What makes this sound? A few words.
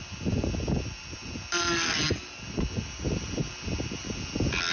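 power tool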